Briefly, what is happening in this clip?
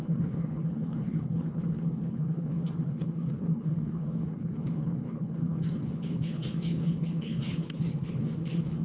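Small clicks and rustling of an FPV cinewhoop drone's frame and antenna parts being handled and worked on by hand, over a steady low hum.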